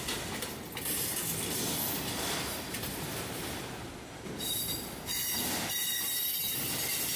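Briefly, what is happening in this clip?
Norfolk Southern freight train rolling past close by, its wheel flanges squealing high against the rail over a steady rumble of wheels and clicking over rail joints.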